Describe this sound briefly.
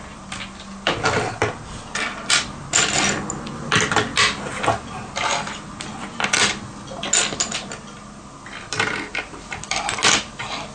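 K'nex plastic pieces being clicked and snapped together and set down on a wooden tabletop: irregular faint clicks and taps.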